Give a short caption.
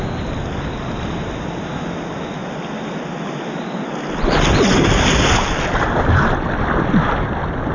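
Whitewater rapids rushing steadily.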